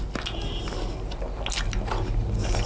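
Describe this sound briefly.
A person chewing and biting chicken curry and rice close to the microphone, with frequent irregular wet mouth clicks over a steady low hum.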